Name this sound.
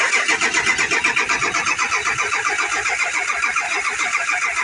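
truck engine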